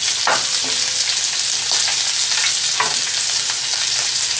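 Shell-on shrimp frying in butter in a stainless steel skillet, a steady sizzle, with a few short knocks and scrapes of a wooden spoon against the pan as the shrimp are turned, about four in all.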